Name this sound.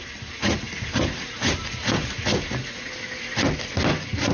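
scraping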